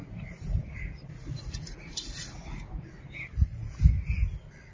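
Handling noise as a katana blade is held and a brass habaki collar is fitted onto its tang: soft rustling and scraping with a few dull low thumps, the loudest about four seconds in.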